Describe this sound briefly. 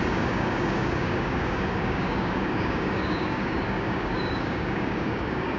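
CC206 diesel locomotive idling steadily at the head of a standing passenger train, a loud continuous engine hum.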